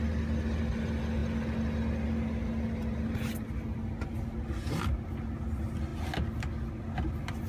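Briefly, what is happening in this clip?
Steady low hum inside a Rolls-Royce Wraith's cabin, broken by a few sharp clicks and knocks.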